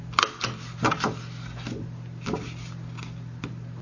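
Handheld single-hole paper punch clicking through cardstock, with several short sharp clicks and paper rustles as the card is handled and turned, over a steady low hum.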